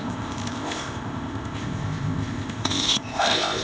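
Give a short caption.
Steady low hum of distant city traffic.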